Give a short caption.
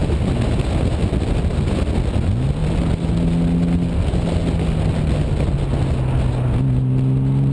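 1998 BMW E36 M3's 3.2-litre straight-six at full throttle under heavy wind buffeting on the microphone.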